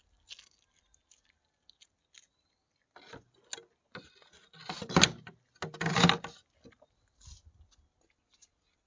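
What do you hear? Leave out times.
A domestic cat chewing cooked fish close to the microphone: a run of quick wet clicks and small crunches.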